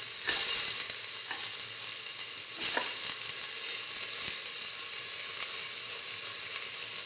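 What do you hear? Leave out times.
Oil sizzling steadily in a hot steel pan as sliced onion pieces are dropped in, with a few short knocks as pieces land.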